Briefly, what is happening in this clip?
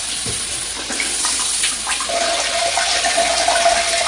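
Non-electric hot-and-cold bidet attachment spraying water from its nozzle into the toilet bowl during a test run: a steady hiss of running water with small splashes.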